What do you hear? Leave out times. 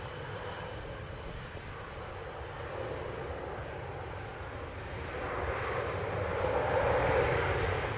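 Bombardier Challenger 300 business jet's twin turbofan engines landing.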